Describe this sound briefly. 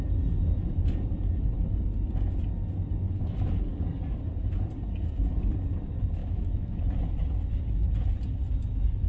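Cabin noise inside an Airbus A320-family jet rolling along the runway: a steady, loud low rumble of the engines and wheels, with scattered light knocks and rattles.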